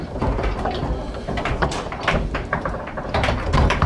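Foosball in play: sharp knocks of the ball and plastic men against the rods and table walls, with the rods clattering as they slide and spin. The loudest cluster of knocks comes near the end.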